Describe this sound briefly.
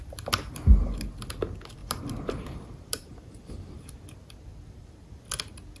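Light, irregular metallic clicks and ticks of a hook pick and tension wrench working the pins inside an Assa Ruko lock cylinder.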